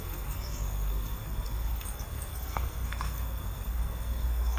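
Outdoor swamp ambience: scattered short, high wildlife chirps and a thin, steady high tone over a low rumble, with a few faint clicks about three seconds in.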